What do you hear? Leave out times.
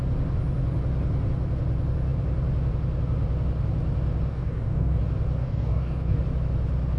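Semi-truck's diesel engine droning steadily with tyre and road noise, heard inside the cab at steady highway speed while hauling a heavy excavator load on a lowboy trailer.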